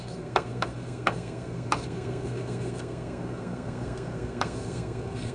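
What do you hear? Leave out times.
Chalk on a blackboard.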